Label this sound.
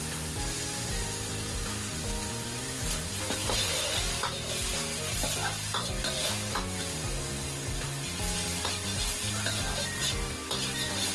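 stir-frying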